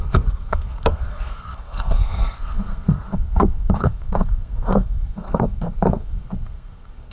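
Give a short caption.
Irregular clicks, knocks and scrapes from a plastic oil drain pan and a socket ratchet being handled on grass, over a low rumble of movement.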